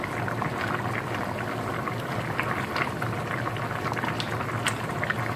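Thick tomato and ground-beef spaghetti sauce bubbling in a pot as a wooden spoon stirs it: a steady wet simmer with many small pops.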